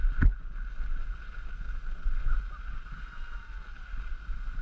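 Wind buffeting the microphone of a camera descending a snow piste at speed, a steady rumble with a constant higher hiss over it, and one sharp knock about half a second in.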